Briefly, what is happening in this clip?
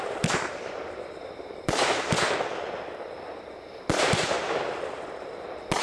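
Pyro Planet Spitfire, a 500-gram consumer firework cake, firing shot after shot, about twenty in all, sometimes two in quick succession.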